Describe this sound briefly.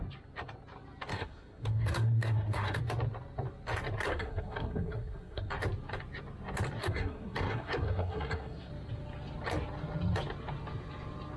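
Irregular clicks and knocks from a moored Windrider 17 trimaran and its lines while the mooring line is handled and untied at the dock.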